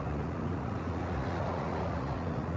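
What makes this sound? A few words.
ambient noise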